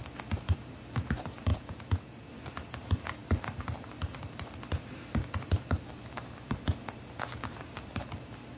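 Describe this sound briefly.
Typing on a smartphone's on-screen keyboard.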